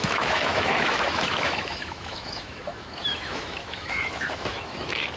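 Muddy waterhole ambience with frogs croaking. Short high calls come now and then, and the croaking is busiest in the first couple of seconds.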